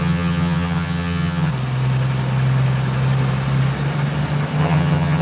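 Truck engine running with a steady low hum, which turns into an uneven pulsing about three and a half seconds in.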